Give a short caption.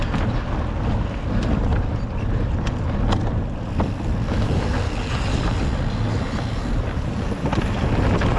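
Wind rushing over the on-board camera microphone of a cross-country mountain bike at race speed, over a steady rumble of tyres on rough trail, with frequent sharp clicks and knocks from the bike.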